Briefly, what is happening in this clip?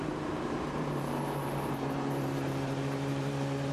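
1963 Jaguar E-Type's straight-six racing engine heard from inside the cockpit at speed, pulling hard.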